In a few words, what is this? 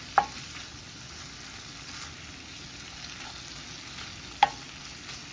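stir-frying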